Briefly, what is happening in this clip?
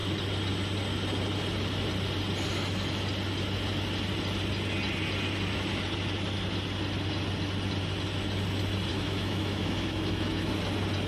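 Single-head edge milling machine running steadily, its milling head cutting a bevel along the edge of a steel plate: a constant machine noise over a steady low hum.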